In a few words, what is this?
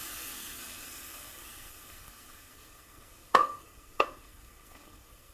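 frying oil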